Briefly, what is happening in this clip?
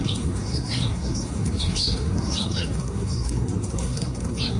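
Small backyard birds at a feeder chirping with many short high calls, and wings flapping as they come and go.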